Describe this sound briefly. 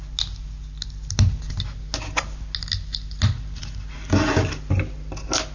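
LEGO plastic parts being handled and snapped together: scattered sharp clicks and scrapes as a rubber tyre is worked onto a wheel hub and the wheel pushed onto an axle.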